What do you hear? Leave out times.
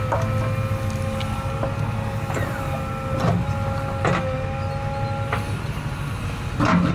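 JCB 3DX backhoe loader working its backhoe arm. The diesel engine runs steadily under a high hydraulic whine that wavers slightly in pitch, with a few sharp clunks from the arm and bucket.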